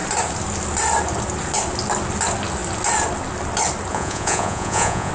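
Spoon scraping and clinking around an aluminium cheenachatti (Kerala wok), a stroke or two each second, as cashews and raisins fry in ghee with a steady sizzle underneath.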